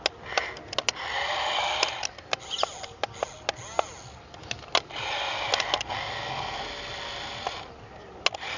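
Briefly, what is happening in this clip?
Small electric gear motors of a toy remote-control tracked excavator, whirring in short bursts that start and stop as the arm and bucket are worked. There are sharp clicks between the bursts.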